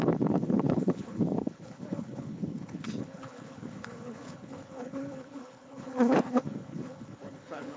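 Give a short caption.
Honey bees buzzing in numbers around an opened hive, a steady hum of several tones, from a defensive colony that has been disturbed. A few sharp knocks break through it now and then.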